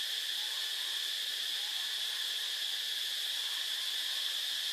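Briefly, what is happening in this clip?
A steady high-pitched whine that holds unchanged.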